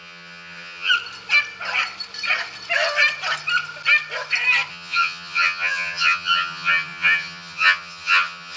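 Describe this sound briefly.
A pack of beagles baying on a rabbit's scent trail.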